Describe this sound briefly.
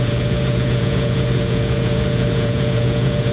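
Cabin noise inside an Embraer E170 airliner taxiing, its turbofan engines running at taxi power. A steady low hum with two steady higher tones sits over a constant rush.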